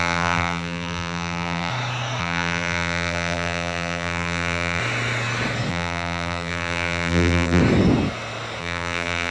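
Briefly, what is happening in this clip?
Handheld heat gun running steadily, its fan blowing hot air to shrink window tint film onto the curved glass.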